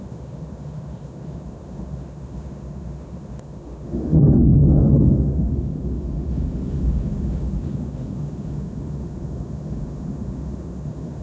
Soundscapes > Nature
STORM-Samsung Galaxy Smartphone, CU Thunder, Booms, Rumbles, Then Heavy Rain Composite Nicholas Judy TDC
Thunderstorm with booms and rumbles, followed by a composite adding heavy rain.